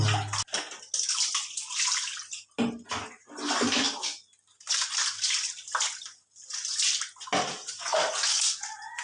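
Water poured from a plastic scoop over a small puppy and splashing onto a tiled floor, in a series of short pours.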